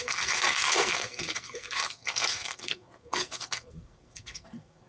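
Foil trading-card pack wrapper being torn open and crinkled, with dense rustling for about the first two seconds and a few shorter crinkles up to about four seconds in.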